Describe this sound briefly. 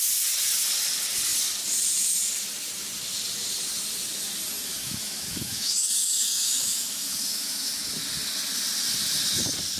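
Narrow-gauge steam locomotive standing with steam hissing from it, rising in several loud bursts and easing back between them, with a few short low thumps.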